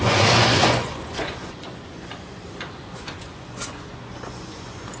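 Hand tools being rummaged through in search of a socket: a brief rattling, scraping burst at the start, then scattered light clicks and taps of metal tools being handled.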